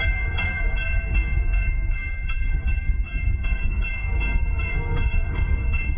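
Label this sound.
crossing bell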